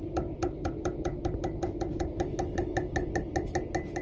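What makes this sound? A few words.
spoon on mug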